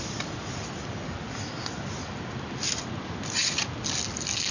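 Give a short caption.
Aluminium foil packet being pulled open by hand.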